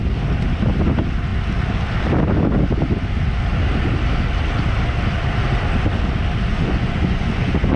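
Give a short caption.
Wind buffeting the microphone of a camera on a road bike at riding speed: a steady, loud rushing.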